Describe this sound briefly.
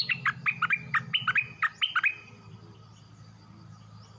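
Caged bulbul-type songbirds ('nok dok taeng') calling in a trap cage.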